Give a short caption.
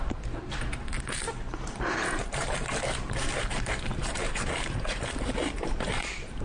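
A plastic cola bottle being handled and cut open with scissors, with irregular crackles, snips and clicks of the plastic.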